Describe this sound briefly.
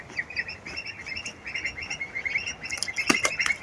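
A group of ducklings peeping, long runs of quick high peeps with a few short pauses.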